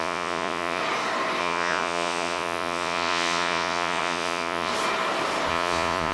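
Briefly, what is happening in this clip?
Steady jet engine noise of a Skymark Airlines Boeing 737-800 as it lands and rolls out on the runway, with a thin steady whine running through it.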